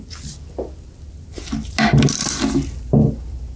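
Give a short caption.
Handling noises from a cast-iron pump bearing frame and a hand tool on a wooden workbench. A few scattered knocks and clunks.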